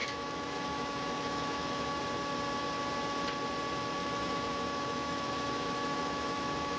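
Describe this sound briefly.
Hammer N3800 bandsaw resawing 150 mm oak with a 3/4-inch SuperTuff Fastcut blade: a steady, dense cutting hiss over the machine's hum.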